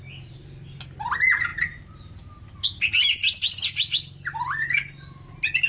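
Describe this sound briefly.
White-rumped shama singing.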